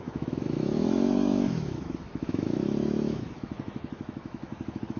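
A vehicle engine revving up and back down twice, then running at low revs with an even, fast pulsing beat.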